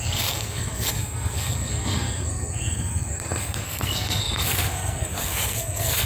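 Outdoor ambience in a garden: a steady high insect drone, the footsteps of someone walking, and a few short chirps.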